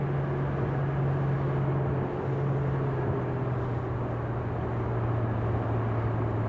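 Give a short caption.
Motorboat engine running at a steady speed, a constant low drone over the rush of wind and water.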